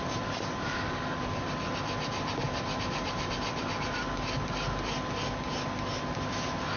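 Red coloured pencil scratching on paper in quick, even back-and-forth shading strokes, several a second.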